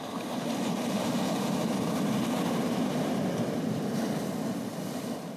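Ocean surf crashing on a rocky shore: a rushing wash of breaking waves that builds about half a second in, peaks, and slowly ebbs.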